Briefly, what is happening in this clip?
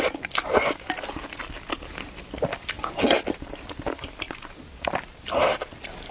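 Eating sounds: noodles slurped in short bursts, with chewing in between and a wooden spoon scraping and tapping a ceramic bowl.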